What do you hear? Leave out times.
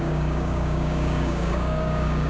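Timberwolf Alpha 6 hydraulic log splitter's engine and pump running steadily.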